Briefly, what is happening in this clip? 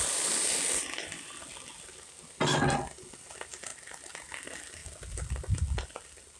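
Raw pumpkin seeds sizzling in a hot frying pan.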